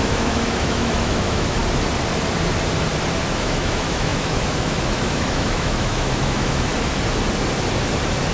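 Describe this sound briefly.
Steady, even rushing noise like pink noise, with no pitch or rhythm and heaviest in the low end, from the playback of an audio project.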